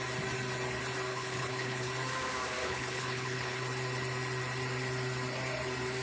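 AOKE DCZ70 CNC flatbed board cutter running as its cutting head travels across the board: a steady mechanical whir with a low hum and a few steady whining tones.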